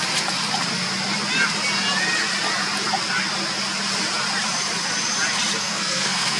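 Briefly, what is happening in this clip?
Steady outdoor background noise with a low hum, faint voices and a few short, high chirps.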